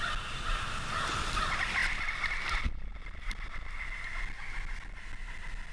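Wind buffeting the camera microphone in a heavy, loud rumble, with a higher hiss over it that drops away about two and a half seconds in.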